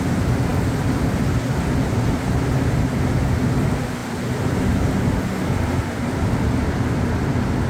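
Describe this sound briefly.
An MR-73 rubber-tyred metro train rolls steadily past at the platform edge.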